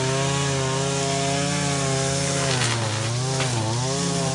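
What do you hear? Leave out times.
Small two-stroke string trimmer running at working speed, its engine note wavering as the throttle is worked.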